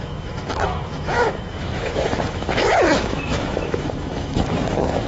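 Cushion-cover zipper being pulled open and the vinyl cover being handled as it is turned right side out: a faint series of short zipping and rubbing sounds, the loudest about two and a half seconds in, with a few small clicks near the end.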